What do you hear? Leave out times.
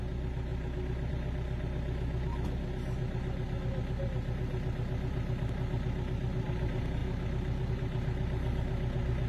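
Tractor engine running steadily while the front loader is raised, getting gradually louder.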